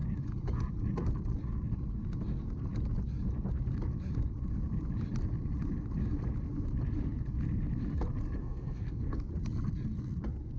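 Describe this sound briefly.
Cyclocross bike being ridden hard over rough ground: a steady low rumble of wind and tyres.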